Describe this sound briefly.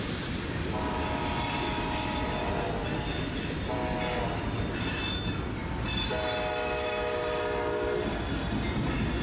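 CSX freight train rolling past with a steady rumble and squealing wheels.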